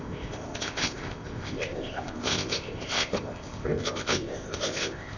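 Knife blade scraping and shaving the skin off a raw tuber by hand, in a series of short, irregular strokes, some coming in quick pairs.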